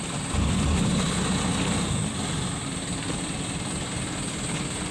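Distant vehicle engines running steadily, with a brief louder low rumble about half a second in.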